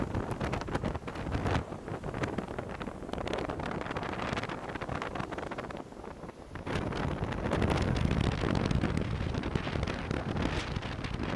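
Gusty wind buffeting the microphone, with ocean surf breaking behind it; the gusts ease briefly a little past the middle.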